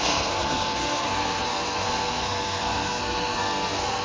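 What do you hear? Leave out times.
Small induction melting furnace running under power, giving a steady high-pitched whine over an even hiss.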